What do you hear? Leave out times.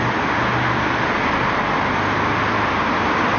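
City buses moving through traffic.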